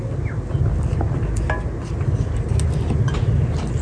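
Walnut halves being picked from a plate and pierced with a needle for stringing: faint, scattered small clicks.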